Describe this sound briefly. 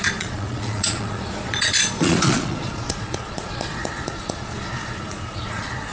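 Scattered sharp clinks and clicks of glass tumblers, ice cubes and a spoon.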